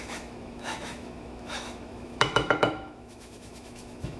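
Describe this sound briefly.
Utensil clinking and scraping against a wire mesh strainer while ground shrimp shells are worked through it.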